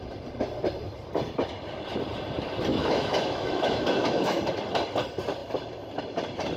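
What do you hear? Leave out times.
Passenger train carriage running along the track, its wheels clacking irregularly over rail joints above a steady rolling rumble.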